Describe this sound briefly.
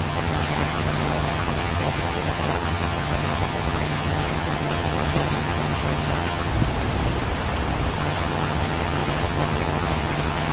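Steady rain-like hiss with scattered faint ticks.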